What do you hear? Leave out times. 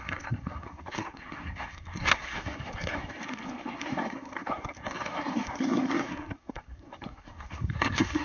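Hands scooping and sloshing through mud and shallow muddy water in a pit, with irregular splashes and scrapes.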